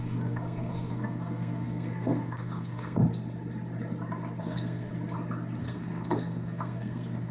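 Soft thumps and rustles of a Savannah cat wrestling a fabric catnip kicker toy on carpet, two of them about two seconds in and a smaller one near the end, over a steady low room hum.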